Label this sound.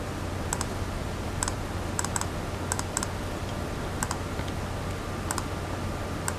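computer clicks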